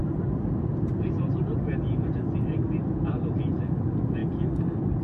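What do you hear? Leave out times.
Steady cabin rumble of a Boeing 737 MAX 8 in flight, with a cabin-crew announcement coming over the cabin speakers above it.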